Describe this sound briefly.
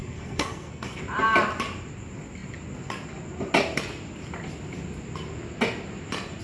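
Badminton rackets striking a shuttlecock during a rally.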